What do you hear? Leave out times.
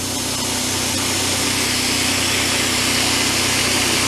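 Water running hard from a fully opened spigot on a well system, a loud, steady hiss that begins the moment the valve is opened. It drains the pressure tank; the system pressure is falling toward the point where the well pump cuts in.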